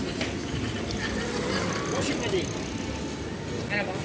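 Street ambience: indistinct voices of passers-by over a steady low rumble of street noise, with no single loud event.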